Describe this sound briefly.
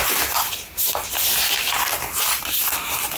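Paper pages of a handmade junk journal rustling and crinkling as they are turned and handled, a string of faint short rustles.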